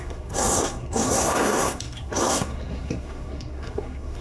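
Spicy chewy jjolmyeon noodles being slurped: three loud sucking slurps in quick succession, then only faint clicks.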